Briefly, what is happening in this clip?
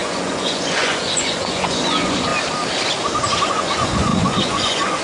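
Rural outdoor ambience of birds and insects.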